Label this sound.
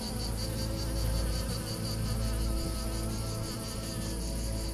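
cricket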